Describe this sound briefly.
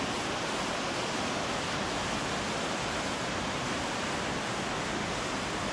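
Steady rush of water from a waterfall and a rocky river.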